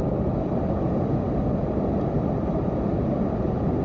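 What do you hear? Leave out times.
Whitewater rapids rushing: a loud, steady, unbroken rush of river water, deepest in the low range.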